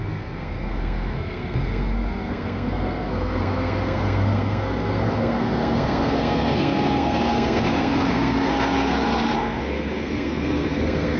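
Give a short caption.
Diesel multiple unit (Alstom Coradia LINT) running past at close range.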